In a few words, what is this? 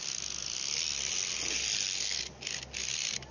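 electric toothbrush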